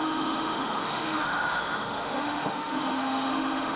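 Auto lens groover running with a steady motor whine as its grooving wheel nicks a trial groove in a lens edge to check the groove's centering; the pitch sags slightly about half a second in, and there is a single short click a little before two and a half seconds in.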